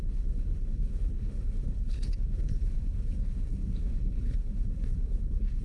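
Steady low rumble of a car idling, heard inside its closed cabin, with a few faint crunches of fried chicken being chewed.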